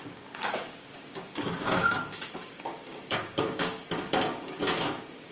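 Scattered light clicks and taps as an African grey parrot's claws and beak meet a glass tabletop and small plastic trick toys.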